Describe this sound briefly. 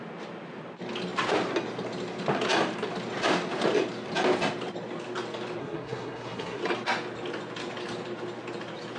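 Dough being rolled out with a rolling pin and shaped by hand on a plastic board.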